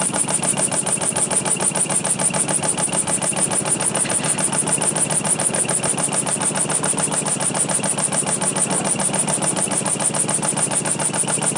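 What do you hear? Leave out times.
Small single-acting model mill steam engine running slowly on compressed air, with a quick, even chuffing beat as it drives a belt-driven model oil pump jack. A steady high hiss runs underneath.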